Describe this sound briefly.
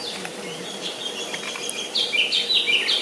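Birdsong over a faint background hiss.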